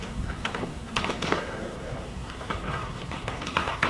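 Computer keyboard typing: a run of faint, irregularly spaced keystrokes.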